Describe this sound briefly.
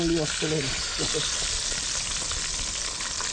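Chicken pieces deep-frying in hot oil: a steady crackling sizzle.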